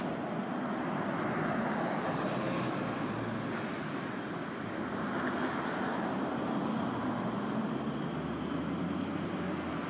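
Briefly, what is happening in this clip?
Steady city ambience of distant vehicles, a rumble that swells and fades slowly a few times.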